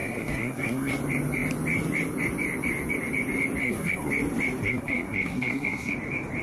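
An insect chirping at night: a steady, even pulse repeating about four times a second, with a faint low background hum underneath.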